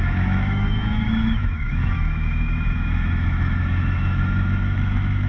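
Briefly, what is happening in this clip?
Honda ST1300 motorcycle's V4 engine running as the bike rides.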